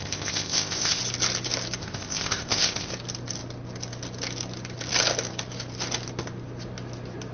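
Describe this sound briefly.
Foil trading-card pack wrappers crinkling and tearing as they are handled and opened, in three irregular spells, over a steady low hum.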